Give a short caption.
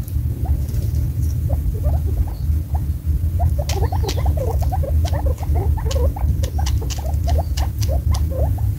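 Natal spurfowl feeding at a seed feeder: scattered small taps and clicks as they peck, over a low steady rumble.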